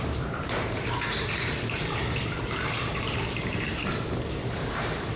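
Water splashing and dripping in a basin as gloved hands wet a cloth to rinse salt scrub off a foot, in small irregular splashes.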